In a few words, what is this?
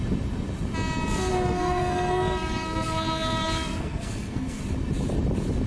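train horn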